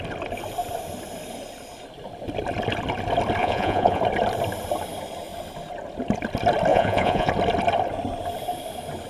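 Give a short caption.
Scuba diver breathing through a regulator underwater: a short hiss on each inhale.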